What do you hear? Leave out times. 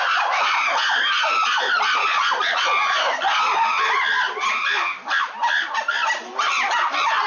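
A group of chimpanzees calling all at once in a loud, unbroken chorus of overlapping short, high cries. These are their characteristic cries of joy and excitement on going out to their enclosure.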